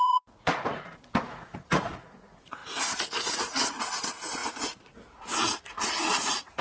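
A steady high test-card beep that cuts off after about half a second, then close-up eating sounds: sharp bites and noisy bursts of chewing and slurping.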